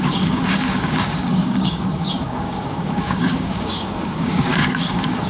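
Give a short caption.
A cat chewing and tugging at plant leaves: scattered crisp bites and leaf rustling close to the microphone, with a few louder clusters, over a steady low hum.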